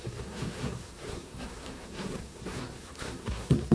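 Sticky yeast bread dough being kneaded by hand in a glass bowl: faint, irregular soft pats and squishes.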